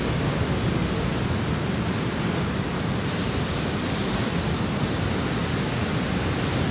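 Lake Superior surf: waves breaking and washing up on a sandy beach, a steady rush.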